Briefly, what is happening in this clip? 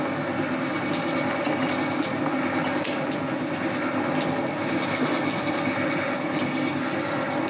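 Scattered light metallic clicks of brass and steel gear blanks being handled and slid onto a mandrel in a lathe chuck, over a steady machine hum.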